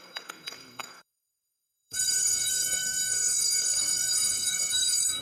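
Hands clapping briefly, then after a second of silence an electric school bell rings steadily for about three seconds and fades out.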